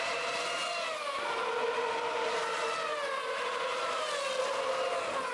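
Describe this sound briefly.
Several 2013 Formula 1 cars with 2.4-litre V8 engines running at high revs as they pass one after another down the straight. Their engine notes overlap, and the pitch falls again and again as car after car goes by.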